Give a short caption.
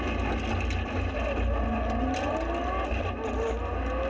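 Mitsubishi Lancer Evolution rally car's turbocharged four-cylinder engine heard from inside the cabin, running hard and climbing in pitch again and again as it pulls through the gears, dropping at each shift.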